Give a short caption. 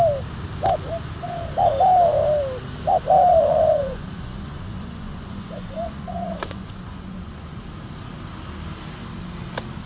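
Spotted doves cooing in runs of short, repeated low coos.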